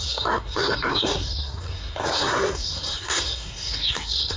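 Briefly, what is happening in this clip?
Handling noise from digging in a life jacket's front pocket.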